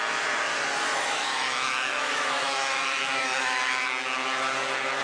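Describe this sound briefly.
Several 270cc micro sprint cars racing at speed, engines running hard. Their pitch rises and falls as the cars pass and work through the turns, with more than one engine heard at once.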